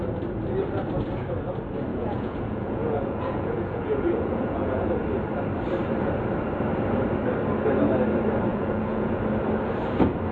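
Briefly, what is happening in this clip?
Cabin noise inside a moving Caio Mondego LA articulated bus on a Volvo B9 Salf chassis.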